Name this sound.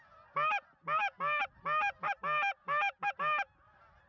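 goose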